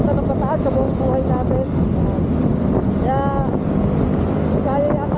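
Steady wind buffeting the microphone over the running engine and road noise of a scooter underway, with a voice coming through in short bits.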